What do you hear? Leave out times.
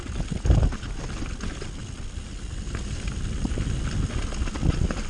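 Mountain bike descending a dirt and gravel trail: tyres rolling on the dirt, wind rushing over the camera microphone, and repeated low thumps and rattles as the bike hits bumps.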